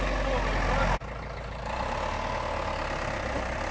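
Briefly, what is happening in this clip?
David Brown 1390 tractor's diesel engine running while it pulls a dead tractor on a tow chain.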